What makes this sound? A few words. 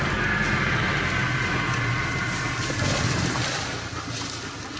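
birds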